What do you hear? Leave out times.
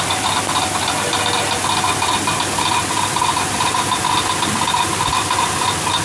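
A steady whine with a low hum beneath it and a faint flickering ticking texture; no speech.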